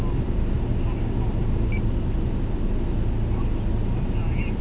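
Steady low rumble of a Mercedes-Benz taxi idling while stationary in traffic, heard from inside the cabin, with faint snatches of a radio voice a couple of times.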